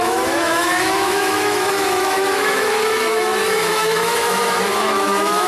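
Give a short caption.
Motorcycle engines held at high revs during a tire-smoking burnout, the pitch wavering up and down with several engine tones overlapping.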